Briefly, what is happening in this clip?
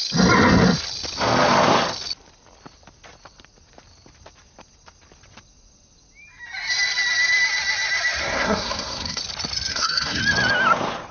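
A horse whinnying and neighing in loud, repeated calls.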